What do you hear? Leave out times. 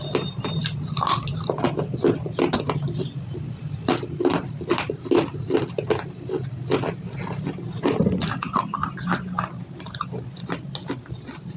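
Close-miked chewing of a chocolate-coated snack.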